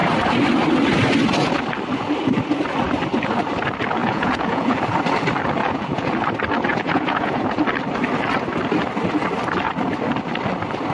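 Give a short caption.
Express passenger train running at speed, heard from its open door: a steady rush of wheels on rails and wind, with scattered short clicks from the running gear.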